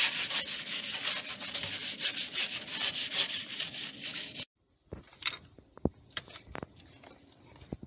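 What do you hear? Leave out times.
A plastic cabin air filter housing being scrubbed with a wet scrubber and soapy water: a rasping rub in quick runs of strokes with short pauses.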